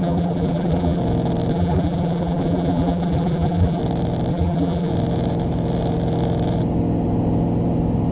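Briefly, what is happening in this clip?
Tecnam P2010 light aircraft's piston engine and propeller droning steadily in flight, heard from inside the cockpit.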